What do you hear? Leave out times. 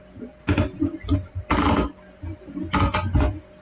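Computer keyboard and mouse being clicked and tapped at an irregular pace while working through documents on screen.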